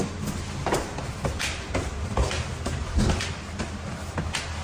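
Irregular light knocks and taps of someone walking through an empty room carrying a phone, footsteps and handling noise, over a low steady room rumble.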